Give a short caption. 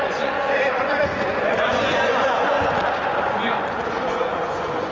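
Echoing gym-hall ambience: many overlapping player and spectator voices and a basketball bouncing on the hardwood court in short knocks.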